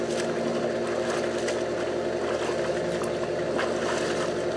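Pool water splashing as a boy sweeps his hands through the surface, throwing spray, over a steady low mechanical hum.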